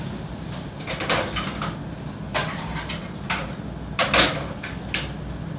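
Short scrapes and knocks, about five of them a second or so apart, from wooden wardrobe sliding doors and things being handled, over a steady low hum.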